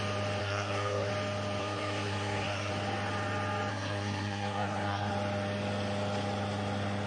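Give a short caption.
Engine running steadily at constant speed, a low hum with fixed whining tones above it, driving a rig that throws ice onto a sunflower crop to simulate hail.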